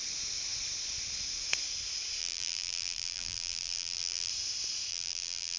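Steady high-pitched hiss with faint low crackles and one sharp click a little under one and a half seconds in: an old-film surface-noise effect laid over a countdown leader.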